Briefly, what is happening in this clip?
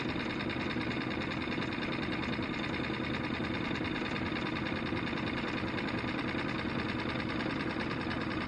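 Small Mercury outboard motor running steadily at slow trolling speed, pushing the boat along.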